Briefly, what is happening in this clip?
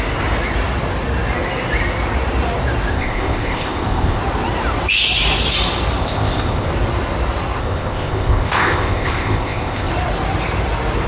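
Forest ambience.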